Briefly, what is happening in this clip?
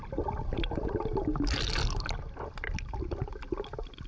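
Water sloshing and gurgling close to the microphone, with irregular knocks and scrapes.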